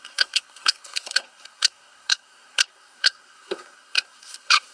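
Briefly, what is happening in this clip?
Female kestrel moving about in a wooden nest box with prey.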